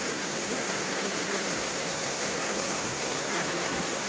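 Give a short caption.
Steady rush of a rocky mountain stream with a thin waterfall splashing onto the boulders.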